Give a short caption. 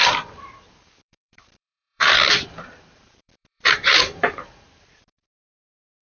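Fresh spinach being sliced against the curved blade of a boti (Bengali floor-mounted cutting blade).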